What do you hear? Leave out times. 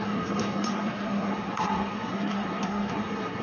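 Small parts being handled by hand while a cover is refitted over the engine's trigger wheel: a few light clicks and taps.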